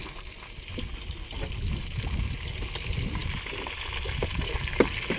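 Fish frying in hot oil in a wok, a steady sizzle, with a few short clicks of the spatula against the pan, the sharpest about five seconds in.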